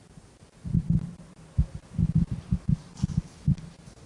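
A series of soft, irregular low thumps, about a dozen in three seconds, starting about a second in.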